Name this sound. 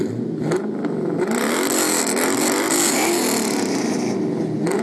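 car exhaust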